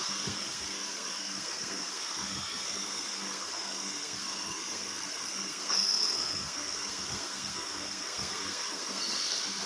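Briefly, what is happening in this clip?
Steady industrial machinery drone and hiss of a steel fabrication shop.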